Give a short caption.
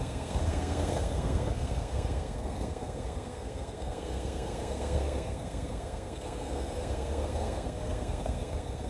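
Yamaha Ténéré 250's single-cylinder four-stroke engine running under way on a dirt track. Its note drifts up and down as the throttle changes, over a steady deep rumble.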